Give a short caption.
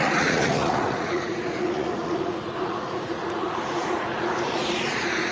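Road traffic passing close by: two vehicles go past.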